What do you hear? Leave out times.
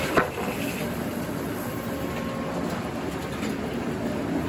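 Circular sawmill headsaw running, with the log carriage rolling on its track.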